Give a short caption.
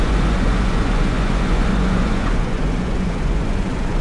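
Car driving through city traffic: a steady low engine and road rumble.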